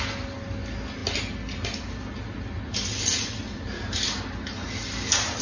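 A steel tape measure being pulled out and laid along a sheet of galvanized sheet metal: a few brief scrapes and rattles spread through, over a low steady hum.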